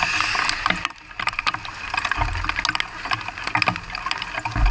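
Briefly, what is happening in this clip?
Rain hitting the windshield and body of a parked vehicle: a dense, irregular run of sharp ticks over a faint hiss.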